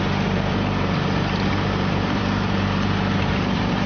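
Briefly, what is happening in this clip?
John Deere 420 garden tractor's Onan twin-cylinder engine running at a steady speed as the tractor drives along with its front plow blade.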